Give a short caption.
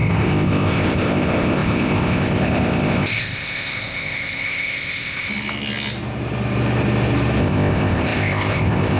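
Table saw with a wobble dado blade running steadily while it nibbles out a half-lap joint in a 2x6 board.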